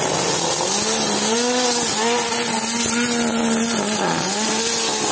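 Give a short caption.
String trimmer running at full speed and cutting grass; its motor pitch sags again and again as the line bites into the grass.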